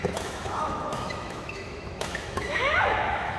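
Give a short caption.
Badminton rackets striking a shuttlecock in a doubles rally.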